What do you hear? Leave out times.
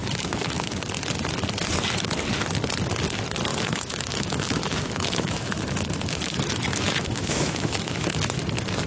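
Campfire of dry deadwood sticks crackling and popping, with many sharp irregular snaps over a steady hiss of burning.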